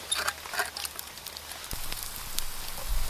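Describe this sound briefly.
Pancake batter sizzling in a small frying pan over a wood campfire, with the fire crackling and popping throughout.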